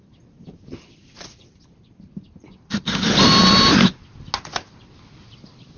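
Cordless drill running briefly, its bit boring a hole into the plastic rim of a cooler: one burst of about a second with a steady motor whine, a little over two and a half seconds in.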